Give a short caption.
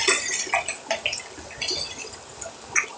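Beef rib meat sizzling on a hot iron griddle plate: a steady hiss with irregular crackles and pops of spitting fat.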